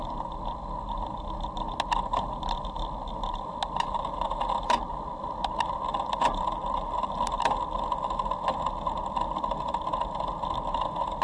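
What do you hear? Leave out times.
Wind and road noise picked up by a camera mounted on a moving road bike on a wet road.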